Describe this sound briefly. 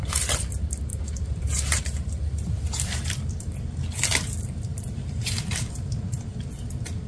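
Tortoise biting and tearing off butter lettuce leaves.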